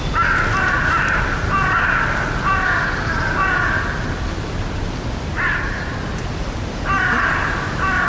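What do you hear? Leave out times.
Crows cawing.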